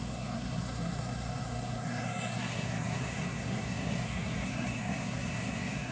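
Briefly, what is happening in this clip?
Walk-behind two-wheel tractor's engine running steadily as its rotary ridging attachment cuts through soil, a constant low hum.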